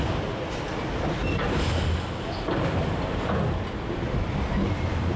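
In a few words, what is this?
roller coaster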